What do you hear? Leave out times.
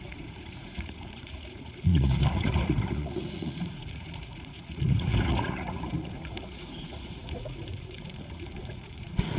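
Exhaust bubbles from a scuba diver's regulator, heard underwater.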